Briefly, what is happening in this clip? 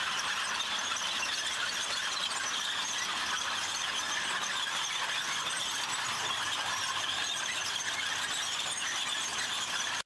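Steel tracks of an upturned tank turning, squealing steadily.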